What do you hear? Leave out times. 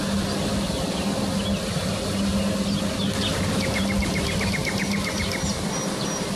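Black-necked grebes calling.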